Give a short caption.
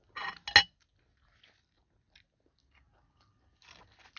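Eating crisp fried rat.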